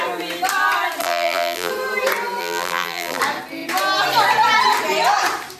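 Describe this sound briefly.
A group of people singing together while clapping their hands along with it.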